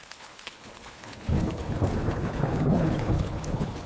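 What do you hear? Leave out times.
Thunderstorm: steady rain falling.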